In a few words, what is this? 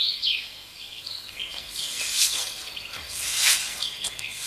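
birds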